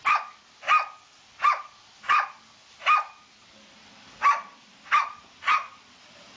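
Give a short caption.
A small papillon barking excitedly at a glass door: about two dozen sharp, high-pitched barks, often in quick pairs.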